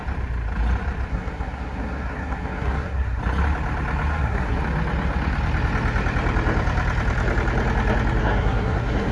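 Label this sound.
truck engine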